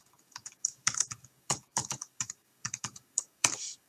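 Computer keyboard keys tapped in an irregular run of short clicks as a password is typed in.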